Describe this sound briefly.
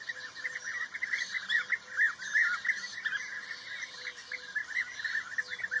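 Bee-eaters calling.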